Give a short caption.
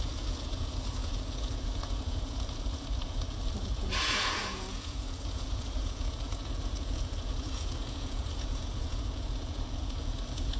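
Semi-truck's diesel engine idling, a steady low rumble heard from inside the cab.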